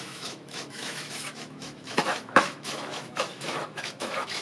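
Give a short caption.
A small hand tool scraping and rubbing over fresh cement render in quick, repeated back-and-forth strokes, texturing a faux-stone wall surface.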